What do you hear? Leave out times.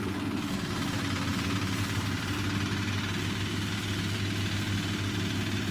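Engine of a rice thresher running steadily in the paddy, a constant low drone.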